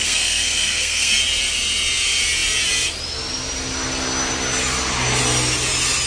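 A motor running steadily with a low hum. A higher hiss over it cuts off suddenly about three seconds in.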